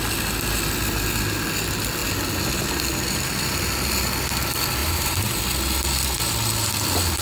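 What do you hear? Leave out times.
Three-cylinder, gear-driven live-steam model locomotive with a vertical boiler running.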